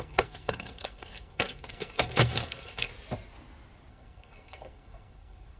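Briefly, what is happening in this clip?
A clear plastic bag of hair elastics crinkling and rustling as it is handled over a drawer.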